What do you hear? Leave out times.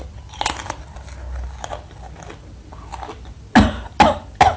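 Close-mouthed chewing and crunching of crispy, chilli-coated fried macaroni snacks. Sharp crunches are scattered throughout.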